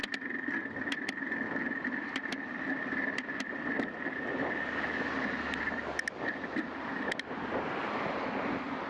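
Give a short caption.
Riding noise from a bicycle rolling along a paved sidewalk: a steady whine with many sharp clicks and rattles as it goes over bumps.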